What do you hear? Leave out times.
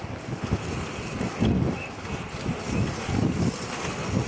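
Steady rushing noise of inline skates rolling over asphalt.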